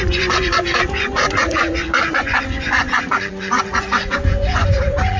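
Runner ducks quacking, a quick run of short, clipped calls several a second that keeps going throughout.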